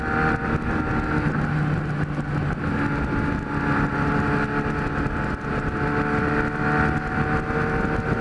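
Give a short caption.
Kawasaki Z1000's inline-four running through an aftermarket exhaust with its baffle fitted, at a steady cruise under heavy wind rush on the microphone.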